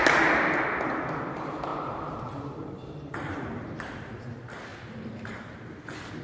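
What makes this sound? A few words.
sports hall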